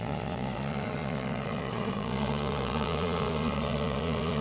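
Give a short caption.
Truck engines on a muddy road: a dumper truck's engine running as it drives through.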